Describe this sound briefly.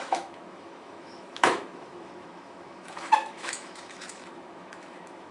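Plastic packaging bags crinkling and rustling as glass-fibre helicopter fuselage parts are handled.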